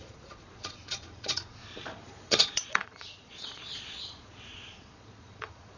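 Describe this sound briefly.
Metal parts and tools clinking and knocking as a small two-stroke engine is taken apart by hand.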